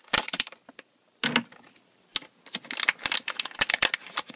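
A plastic blind-bag packet crinkled and torn open by hand: irregular bursts of sharp crackles, densest in the second half.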